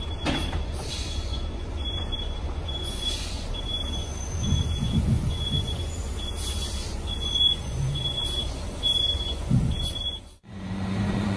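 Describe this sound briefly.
Heavy diesel truck engine rumbling while a reversing alarm beeps on and off.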